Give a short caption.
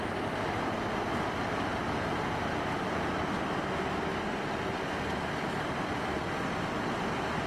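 Diesel engine of an InterCity 125's class 43 power car running steadily as the train moves slowly along the platform.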